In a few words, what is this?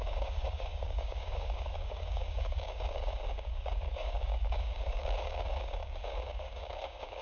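crackle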